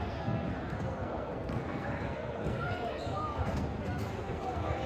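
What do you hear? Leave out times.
Basketballs bouncing on a hardwood gym floor during warm-ups, a run of short knocks that echo in the hall, over a steady hubbub of voices.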